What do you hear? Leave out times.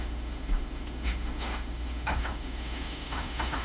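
Sliced onions sizzling in a nonstick skillet on a gas stove.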